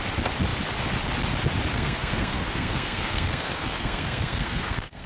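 Wind buffeting the boat-mounted camera's microphone over the rush and hiss of water streaming past the hulls of a small sailing trimaran moving fast. Just over five seconds in, the noise drops suddenly to a quieter level.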